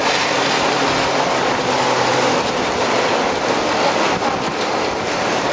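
Rushing river water: a loud, steady noise with no pitch, running without a break.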